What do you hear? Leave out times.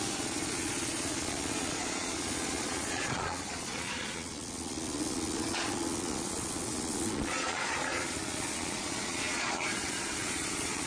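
CNC plasma cutter torch cutting through metal sheet: a steady, loud hiss of the plasma arc over a steady hum, with a few brief louder flares along the way.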